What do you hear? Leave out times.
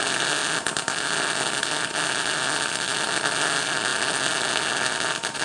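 MIG welding arc from a PTK Rilon MIG 200 GDM semi-automatic welder, feeding 0.8 mm wire under CO2 shielding gas on 3 mm steel. It makes a steady, continuous hiss with small crackles, held without a break through a vertical-down weld pass.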